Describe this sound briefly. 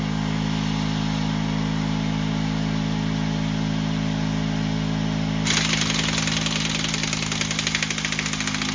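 Kobalt 3-gallon pancake air compressor's motor running steadily while an air impact wrench hammers at a car's lug nuts in two bursts.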